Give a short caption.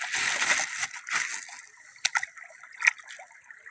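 Hands sloshing and splashing a plastic bag of raw chicken pieces in shallow flowing river water.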